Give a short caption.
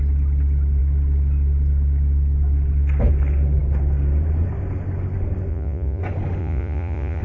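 Electric boat motor running with a steady low hum, heard on board.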